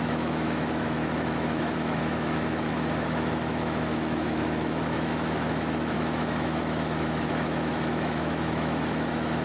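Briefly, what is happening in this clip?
Van's RV-6 light aircraft's piston engine and propeller droning steadily in cruise, heard from inside the cockpit. The pitch holds constant.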